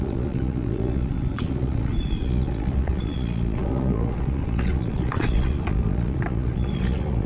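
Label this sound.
bird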